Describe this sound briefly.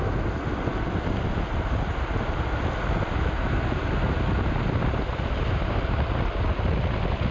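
Drift trike wheels rolling at speed down wet asphalt, a continuous rumble and hiss with wind on the microphone.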